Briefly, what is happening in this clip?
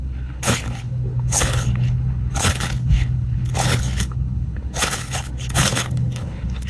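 Birch bark being scraped: a series of faint, irregular rasping strokes as it is shaved and struck with a ferro rod for sparks to light it.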